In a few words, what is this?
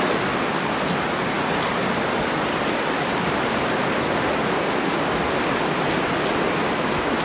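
river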